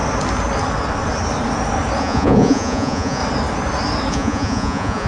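Steady road-traffic noise, with a person's short low 'mm' hum about two and a half seconds in.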